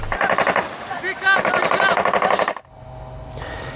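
Rapid automatic gunfire in two bursts, a short one followed by a longer one of roughly a second, with many shots a second. It cuts off suddenly near the end.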